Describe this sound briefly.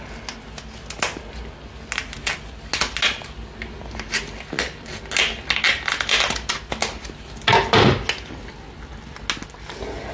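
Cooked lobster shell being cut with kitchen scissors and broken apart by hand: irregular snips, cracks and crunches.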